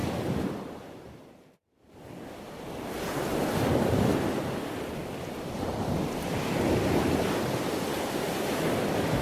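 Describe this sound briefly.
Wind buffeting the microphone over the wash of the sea, in uneven swelling gusts.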